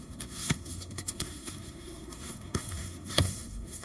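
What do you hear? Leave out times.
Yu-Gi-Oh trading cards handled in a stack.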